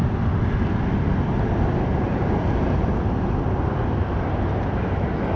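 Steady low rushing noise with no distinct events, strongest in the low range.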